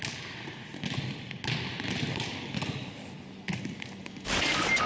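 Basketballs bouncing on a wooden gym floor, a string of separate bounces, with a louder half-second noisy burst about four and a half seconds in.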